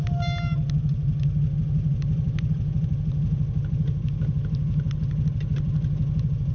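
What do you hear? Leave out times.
Rewaco trike engine running at low revs, its low note wavering up and down with the throttle.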